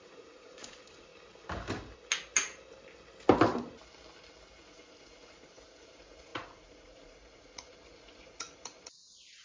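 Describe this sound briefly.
Peppers and onions frying in a pan with a light sizzle, stirred with a spoon. Several sharp knocks of utensil on pan are the loudest sounds.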